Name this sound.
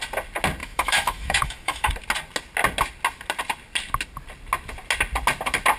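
paintball marker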